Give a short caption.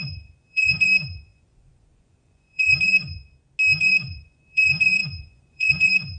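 Pudibei NR-750 radiation monitor's dose-rate alarm sounding.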